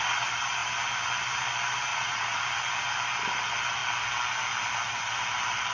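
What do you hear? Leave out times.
Hallicrafters S-38 shortwave receiver's speaker giving off steady band static and hiss between transmissions, with a low steady hum underneath.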